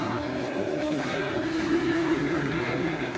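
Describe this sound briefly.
Porsche 911 GT3 Cup (991.2) 4.0-litre flat-six racing engine accelerating hard as the car pulls away.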